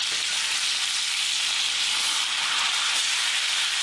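A steak frying in bubbling melted butter with garlic and rosemary in a cast-iron skillet: a steady, loud sizzle.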